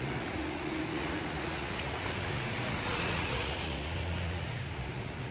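Vehicle engine running at low speed with a steady wash of tyres moving through shallow muddy floodwater.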